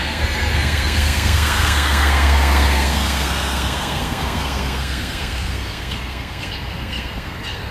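A road vehicle passing, its rumble and road noise swelling to a peak about two and a half seconds in and then fading away. Faint short bird chirps repeat through the second half.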